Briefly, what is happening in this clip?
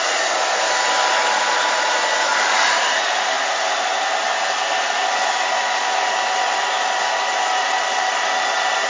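Handheld hair dryer blowing steadily, a rushing of air with a steady motor whine.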